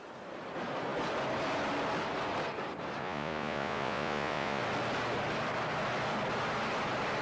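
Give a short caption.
Loud, steady running noise of a moving vehicle.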